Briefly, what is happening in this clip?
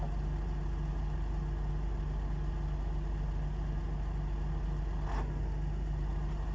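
Heavy diesel engine idling steadily with a low, even drone.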